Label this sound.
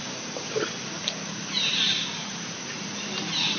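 macaque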